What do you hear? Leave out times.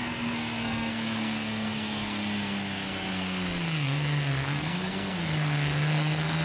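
Diesel engine of an International Limited Pro Stock pulling tractor at full throttle, dragging the weight sled down the track.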